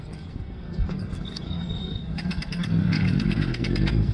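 Quick, light hammer taps on a welded square-tube steel frame, a rapid run of sharp metallic strikes with a ringing tone in the second half, as the frame is knocked square. Under it a low hum grows louder.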